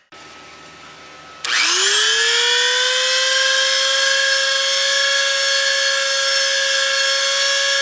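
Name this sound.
rotary tool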